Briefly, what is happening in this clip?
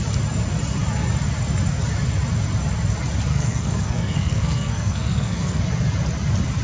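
Steady outdoor ambience.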